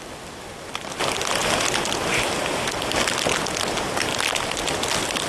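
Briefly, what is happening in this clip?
Wind-driven sleet and snow pattering on a taut tarp.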